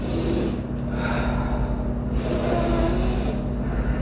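A woman breathing audibly, in and out, about three breaths close to the microphone, the last one longer with a slight voiced edge, over a steady low hum.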